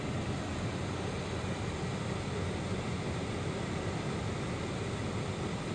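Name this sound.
car interior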